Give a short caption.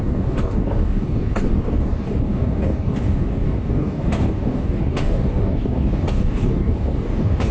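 BZmot diesel railcar pulling away and gathering speed, heard from an open window. The rumble of the engine and running gear grows steadily louder, and the clickety-clack of the wheels over rail joints comes closer and closer together as the train speeds up.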